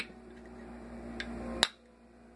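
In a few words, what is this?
pouring soda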